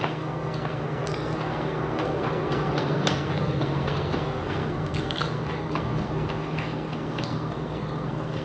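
Close-up chewing and wet mouth sounds of someone eating boiled seafood, with scattered small smacks and clicks over a steady low hum.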